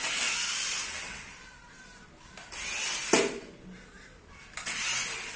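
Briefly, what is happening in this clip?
Toy off-road RC truck's small electric motor and gears whirring in short bursts, on and off as the throttle is worked.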